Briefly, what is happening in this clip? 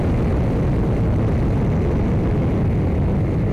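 Motorcycle engine at speed, its revs rising and falling through a series of corners, under a loud, constant rush of wind and road noise on the on-board microphone.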